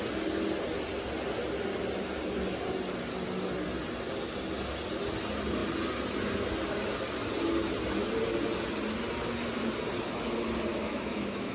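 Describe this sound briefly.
Small electric motor of a Lionel O-gauge lift bridge whirring steadily as it lowers the bridge span, mixed with the hum and rumble of a model train running on the tracks.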